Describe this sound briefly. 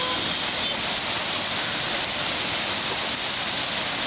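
Lake overflow water rushing through a stone-walled channel and spilling over a stepped drop: a steady, even rush of water.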